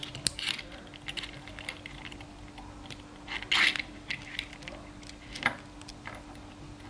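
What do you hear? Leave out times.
Lock pick working the pin stack of a Titan K pin-tumbler padlock under tension: scattered light metallic clicks and scrapes.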